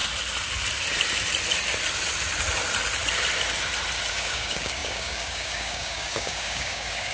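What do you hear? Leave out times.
Bachmann OO gauge model trains running on garden railway track: a steady rolling rumble of wheels and motors on the rails.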